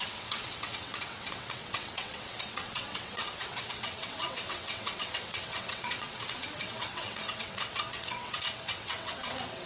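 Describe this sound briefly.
Food sizzling in a hot pan while a metal utensil stirs and scrapes against it.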